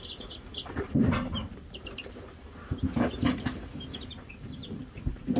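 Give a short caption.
Wyandotte chicks peeping in short runs of high notes, with scattered knocks and scuffling as they move and peck in wood shavings around a plastic feeder.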